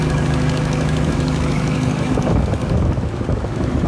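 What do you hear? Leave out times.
Tractor engine running with a steady hum, its front-mounted hydraulic pump drive busted.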